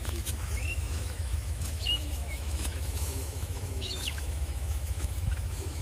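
Outdoor rural ambience: a faint steady low rumble with a few short bird chirps, about three, spread a second or two apart.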